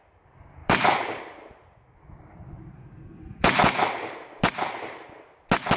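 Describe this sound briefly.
CZ P10C 9mm pistol firing about eleven shots, each with a short echo trailing off.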